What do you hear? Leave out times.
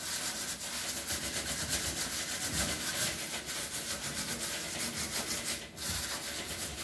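Gloved hand scrubbing the enamel top and lid of a gas stove.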